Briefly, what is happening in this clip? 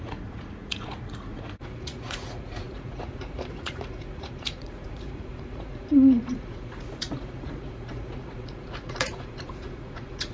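A person chewing and biting food close to the microphone: wet mouth sounds with frequent sharp, irregular clicks and smacks, over a faint steady low hum.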